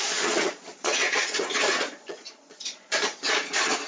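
Handling and rummaging through a box of small keepsakes: rustling, with small hard objects clicking and clinking against each other.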